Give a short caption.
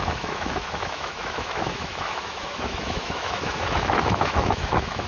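Heavy rain and strong gusting wind of a thunderstorm, the wind buffeting the microphone.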